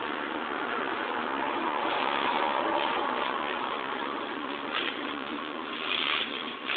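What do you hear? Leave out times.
Steady hiss of room noise, with soft intermittent rustling of plastic gloves working bleach into hair.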